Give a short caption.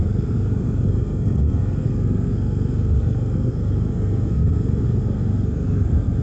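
Heavy rain and wind on a parked car, heard from inside the cabin as a steady low rumble with frequent short thumps.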